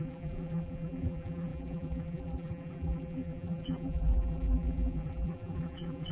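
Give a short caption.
Ultrasound scanner running with a steady electrical hum and fan noise.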